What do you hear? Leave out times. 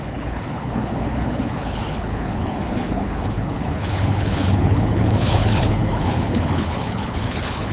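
Axial SCX24 1/24-scale micro RC crawler driving over rocks and dry leaves close by: its small electric drivetrain whirs while the tires crackle and scrape on leaves and stone.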